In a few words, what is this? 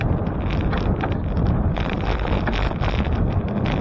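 wind noise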